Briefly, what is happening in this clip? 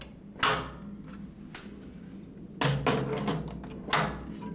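Metal-cased DIN-rail power supply being fitted onto the mounting rail of a steel electrical cabinet: a few sharp clacks and knocks of metal on metal.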